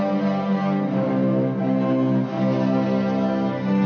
Wiesbaden, Leibniz Gymnasium
Tag der offenen Tür, 5.12.2009: Streicher AG